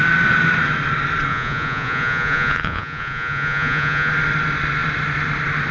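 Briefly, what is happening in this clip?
Snowmobile engine running under way, heard from on the sled itself.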